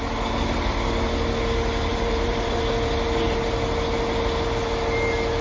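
Northern class 195 diesel multiple unit idling at the platform: a steady low engine rumble with a held hum. Near the end a run of short, high beeps starts up.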